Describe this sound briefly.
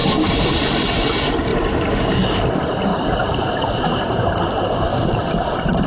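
Scuba diver breathing through a regulator underwater.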